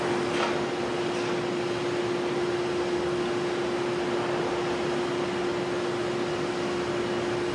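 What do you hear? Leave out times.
Komatsu PC490 long-reach demolition excavator running steadily under work, its engine and hydraulics giving an even drone with one constant hum.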